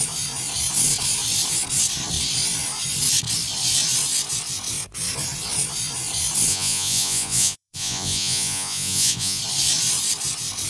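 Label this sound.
drawing on paper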